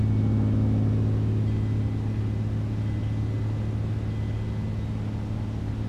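Steady low mechanical hum of something running, such as an idling engine or motor, holding one pitch throughout. A few faint, short high tones sound over it.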